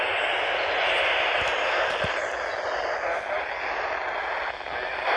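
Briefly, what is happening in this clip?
Yaesu FT-470 handheld receiving the AO-91 amateur satellite's FM downlink: steady radio hiss with weak, noisy voices of other amateur stations coming through.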